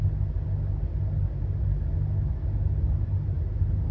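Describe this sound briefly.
Steady low rumble with a faint, even hum, unchanging throughout and with no distinct events.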